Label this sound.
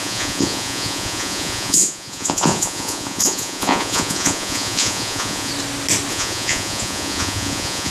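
camera shutter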